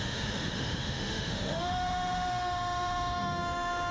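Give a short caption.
Loud steady rush of wind and the pulley running along the cable during a zipline ride.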